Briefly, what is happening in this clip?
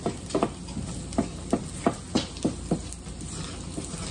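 Duck eggs frying and sizzling in a pan.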